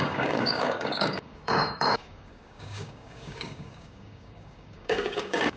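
Small hand-cranked plastic salad spinner with wet berries inside: a whirring rattle for about the first second and a half, then two sharp clicks. After a quiet spell, a quick run of plastic clicks and knocks comes near the end as the crank handle is worked.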